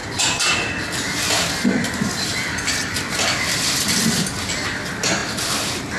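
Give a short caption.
Metal shovels and hand tools scraping and clinking against wet cement concrete as it is spread over a floor. Irregular knocks and scrapes.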